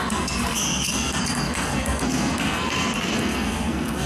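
Table tennis ball clicking off bats and table during a rally, a handful of sharp clicks in the first couple of seconds, then the rally stops, over the steady hum of a large sports hall.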